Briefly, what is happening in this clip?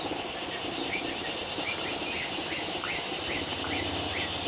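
Outdoor summer ambience.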